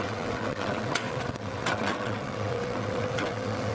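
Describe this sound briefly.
Hitachi hydraulic crawler excavator's diesel engine running at a steady pitch while it digs, with frequent short knocks and clanks from the bucket and arm working the soil.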